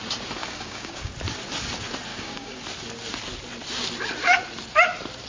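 A dog barking: three short, high-pitched barks starting about four seconds in, over low outdoor background noise.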